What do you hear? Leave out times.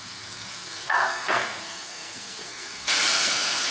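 Split moong dal rattling and scraping as it is dry-roasted and stirred with a wooden spatula in a nonstick pan.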